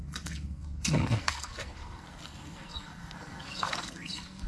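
Handling noises on a fishing boat: a few knocks and rattles, the loudest about a second in, while a bird chirps short falling notes now and then over a low steady hum.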